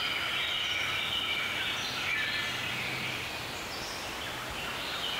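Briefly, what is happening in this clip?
Songbirds singing faintly in woodland: short, high phrases at several pitches.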